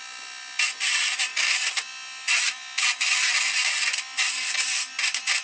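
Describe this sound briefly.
Small electric rotary grinder (Dremel-type) with an abrasive bit grinding corrosion off an aluminium antenna trap's contact pad.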